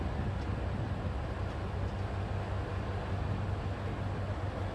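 Large mining haul truck's diesel engine idling with a steady, deep hum.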